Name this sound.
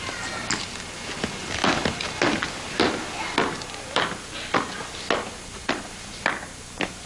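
footsteps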